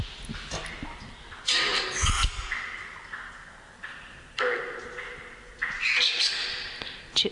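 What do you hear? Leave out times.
Necrophonic spirit-box app playing through a small speaker.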